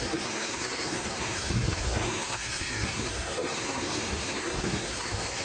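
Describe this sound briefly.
Loud, steady rush of a waterfall, with uneven low rumbling underneath.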